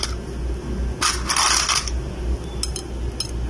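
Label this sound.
packaging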